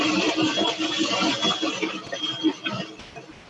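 Electric mixer running on high speed, heard faintly and fading away over the few seconds.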